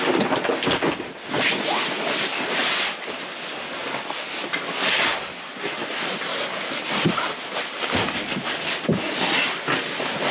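Rustling and swishing of fabric and bedding being handled and spread out over camp cots, with a couple of sharp knocks in the second half.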